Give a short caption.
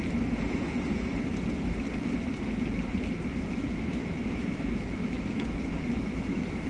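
Heavy rain falling steadily on grass and tree foliage: a dense, even hiss with scattered faint drop ticks.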